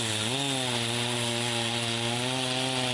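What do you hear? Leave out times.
Two-stroke chainsaw running at high revs while cutting into a large tree trunk.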